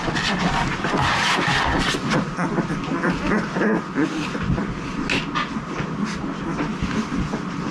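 Very young basset hound puppies, about two weeks old, making short high squeaks and whimpers while being handled, with rustling and a sharp click about five seconds in.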